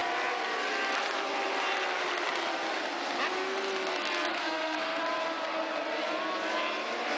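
A pack of Moto2 racing motorcycles, each with a Honda 600 cc inline-four engine, running round the circuit, several engine notes overlapping and slowly rising and falling in pitch.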